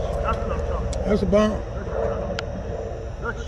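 Men's voices talking and calling out indistinctly, over steady outdoor background rumble and a faint steady hum.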